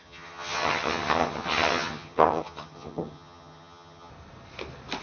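Sheets of paper rustling as they are handled, loudest in the first two seconds, with a short sharp sound about halfway through and a few softer ones near the end.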